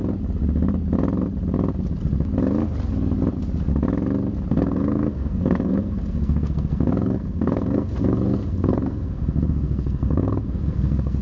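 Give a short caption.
Can-Am XMR ATV engine running at low speed, its revs rising and falling again and again as the quad crawls over rocks and through brush. Branches and brush scrape and clatter against the machine, with many short sharp clicks.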